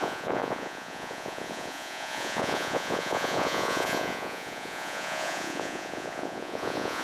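Motor scooter passing on the street, its small engine revving and rising in pitch for a couple of seconds from about two seconds in, over steady traffic noise.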